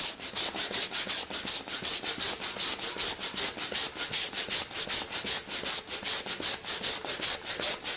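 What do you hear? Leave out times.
Hand balloon pump inflating a latex balloon: a quick puff of air with each stroke. A few slower strokes come first.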